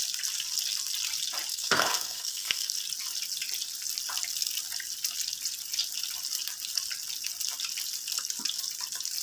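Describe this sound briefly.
Slices of Spam frying in hot oil in a pan, with a steady high sizzle.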